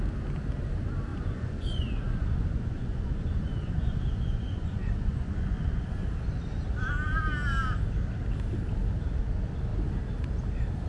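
Outdoor ambience: a steady low rumble with bird calls over it, a short falling chirp about one and a half seconds in and a longer wavering call with several layered pitches a little past the middle.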